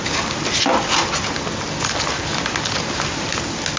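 Soft handling noises as a plastic tracheal tube is pushed over a bougie into a manikin's neck: a brief rustle about a second in, a smaller one just after, and a few faint clicks near the end, over steady room hiss.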